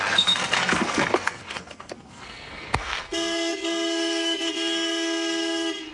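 A vehicle horn sounds in one steady held blast of about two and a half seconds, a little past halfway through, after a stretch of broad noise.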